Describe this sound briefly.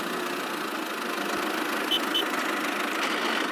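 Tractor engine running steadily as the miniature toy tractors drive with their loaded trolleys.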